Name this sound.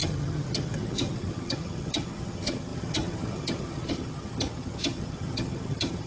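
cuckoo clock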